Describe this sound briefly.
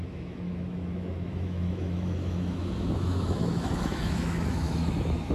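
A truck driving past close by.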